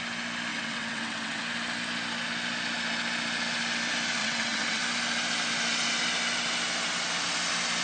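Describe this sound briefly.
John Deere 6130R tractor's diesel engine running steadily while it pulls a four-furrow reversible plough through stubble.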